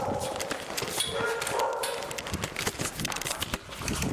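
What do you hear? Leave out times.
Dogs barking, over rapid thumping footsteps and camera jostling as someone runs.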